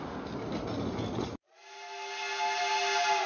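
Steam locomotive whistle blowing a steady chord of several tones. It fades up about halfway through and holds to the end, after a hard cut from the rushing noise of street traffic.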